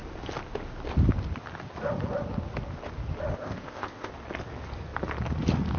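Footsteps on loose rock and gravel, uneven and irregular, with a heavier thump about a second in.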